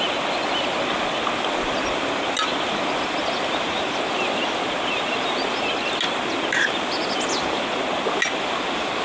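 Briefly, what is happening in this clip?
A river flowing steadily, with a handful of sharp clinks of a metal fork and spoon against a metal serving tray and plate as grilled salmon is cut and served.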